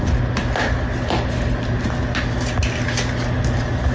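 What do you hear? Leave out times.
A shepherd dog chewing a long chew bone.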